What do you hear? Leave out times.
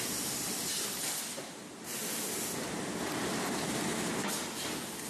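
Automatic PET bottle stretch blow moulding machine running.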